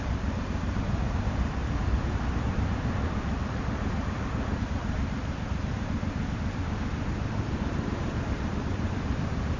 De Weteringschans/Frederiksplein, Amsterdam, The Netherlands - Fieldrecording for Improvising on Film: Fountain, traffic